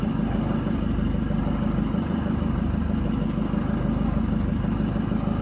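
Outrigger fishing boat's engine running steadily at constant speed, with a fast even pulsing.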